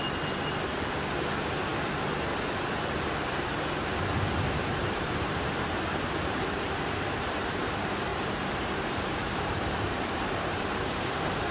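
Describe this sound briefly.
Torrential monsoon rain and a cascade of rainwater pouring down in a steady, loud rush.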